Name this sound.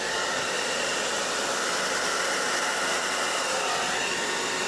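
hair dryer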